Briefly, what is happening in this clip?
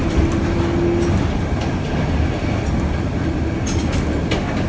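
Baltimore Transit air-electric PCC streetcar No. 7407 running along the track, heard from inside the operator's cab: a steady rumble of wheels and running gear, with scattered clicks as the wheels pass over rail joints.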